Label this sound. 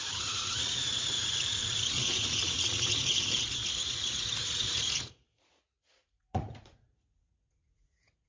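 drill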